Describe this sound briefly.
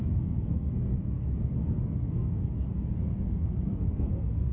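Rolls-Royce Trent XWB-84 turbofan engines of an Airbus A350-900 running at takeoff thrust, heard from inside the cabin over the wing as the aircraft lifts off and climbs.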